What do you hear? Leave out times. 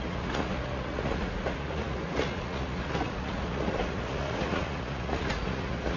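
Freight train of open-top wagons rolling past: a continuous rumble of steel wheels on the rails, with many irregular clicks as the wheels cross rail joints.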